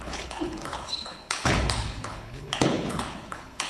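Table tennis rally: the ball clicks rapidly back and forth off the bats and the table, with two much louder hits about a second and a half and nearly three seconds in.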